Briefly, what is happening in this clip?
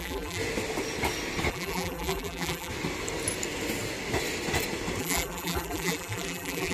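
Passenger express train rolling along the rails, a continuous rumble with many short irregular clicks from the wheels over the track.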